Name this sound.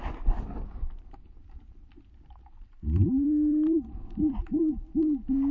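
human voice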